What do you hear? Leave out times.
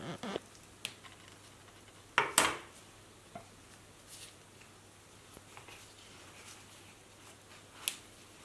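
Gloved fingers working potting soil in a plastic plant pot: soft rustling and crunching.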